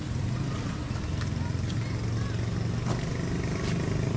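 Street traffic: a steady rumble of vehicle engines with a hazy noise above it and a few faint clicks. Near the end the sound cuts out abruptly, then a duller traffic sound fades back in.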